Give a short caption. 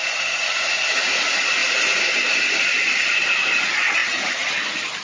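Abrasive waterjet cutting a metal plate with 80-grit garnet at about 20,000 to 25,000 psi: a loud, steady hiss of the jet tearing through the plate and spraying into the catch tank.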